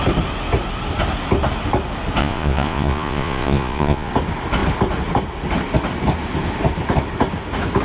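South Western Railway Class 444 Desiro electric multiple unit departing past the platform: a steady rumble of running gear, with its wheels clicking over rail joints several times a second.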